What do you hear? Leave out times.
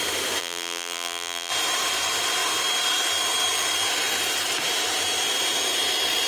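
Electric hand mixer running steadily, its twin beaters whisking beaten eggs and oil in a glass bowl, with a thin high whine over an even motor whirr.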